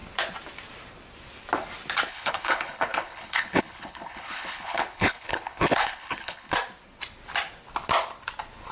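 Knife cutting into the plastic wrap of a small cardboard retail box, with scratchy strokes and sharp clicks of the packaging being handled. Three sharp clicks in the second half are the loudest sounds.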